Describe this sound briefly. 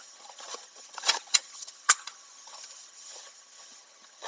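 Metal camping cookware, a gas canister and a portable stove being handled and set out on a table: scattered clinks and clicks with bouts of rustling.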